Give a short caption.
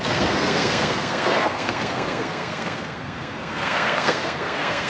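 Sea water rushing and splashing as bottlenose dolphins porpoise fast through the surface.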